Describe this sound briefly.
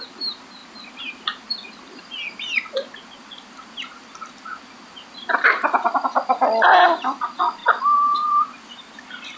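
Backyard chickens feeding, with faint scattered chirps and clucks.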